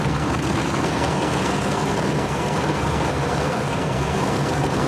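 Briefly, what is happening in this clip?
Drag race car engines running at the starting line with a steady, loud rumble.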